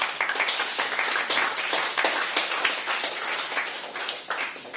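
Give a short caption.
A small audience applauding. A few separate claps come first.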